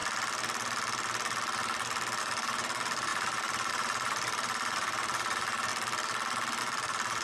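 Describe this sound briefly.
16mm film projector running: a steady mechanical whir and rattle.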